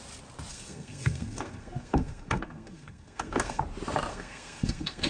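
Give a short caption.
Goats moving about on straw bedding and climbing on a seated person.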